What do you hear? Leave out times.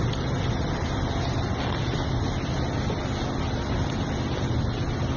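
Heavy truck's diesel engine running as the truck drives through deep snow, a steady low rumble.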